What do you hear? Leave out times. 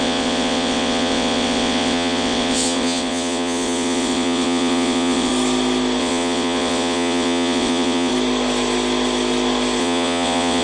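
Lidl Parkside PKZ 80 C5 compact piston air compressor switched on and running continuously with a loud, steady hum.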